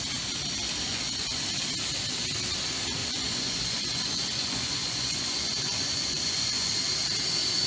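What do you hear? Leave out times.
Z-scale model trains running on the layout.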